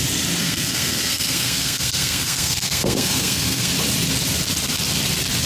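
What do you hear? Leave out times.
Funnel cake batter frying in hot oil in a small pan: a steady sizzle with scattered crackles.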